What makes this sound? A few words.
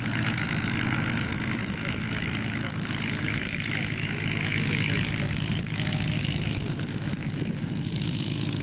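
aircraft engine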